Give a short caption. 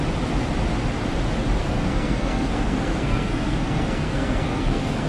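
Steady rushing of water, an even noise with no breaks, from the waterfall and its stream beside the forest path.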